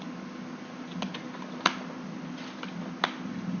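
A deck of tarot cards handled and shuffled by hand: faint rustling with a few sharp card clicks, the loudest a little under two seconds in.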